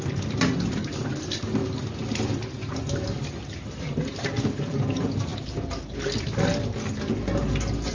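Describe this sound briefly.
Water from a kitchen tap running and splashing into a stainless-steel sink as an aluminium baking pan is scrubbed and rinsed by hand, with a few sharp knocks of the pan against the sink.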